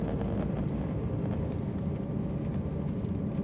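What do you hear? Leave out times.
Caterpillar C13 ACERT diesel engine of a 2007 MCI D4500CL coach, heard from on board while the bus is driving. It is a steady low drone with road noise, growing gradually a little quieter.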